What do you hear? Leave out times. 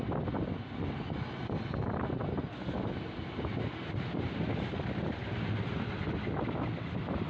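Ride-along sound of a motorcycle moving through town traffic: steady engine and road noise that surges unevenly, with passing traffic around it.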